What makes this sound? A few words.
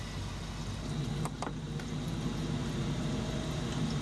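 boiler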